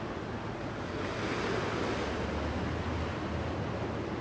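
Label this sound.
waves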